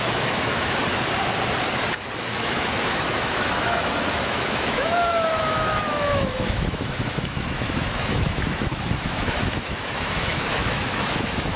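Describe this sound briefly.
Water rushing and splashing under an inflatable tube sliding down a water slide, a steady loud rush with wind on the microphone.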